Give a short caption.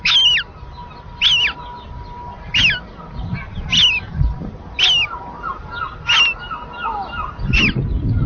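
Baby gull chick peeping.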